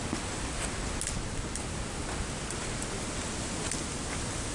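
Steady outdoor background hiss, with a few faint sharp clicks scattered through it, the clearest about a second in and near four seconds in.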